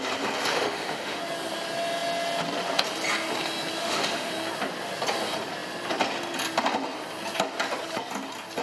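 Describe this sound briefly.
Volvo tracked excavator breaking up a concrete and rock dam wall: irregular knocks, scrapes and clatter of the steel bucket against broken concrete and rubble, over the running machine's steady hum.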